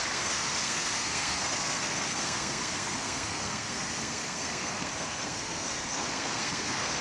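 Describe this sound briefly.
Heavy ocean surf.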